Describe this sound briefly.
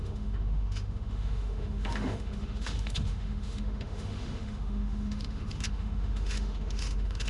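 Small outboard motor running steadily at trolling speed, with scattered knocks and scrapes from a salmon being handled and cut with a knife on the aluminum boat floor.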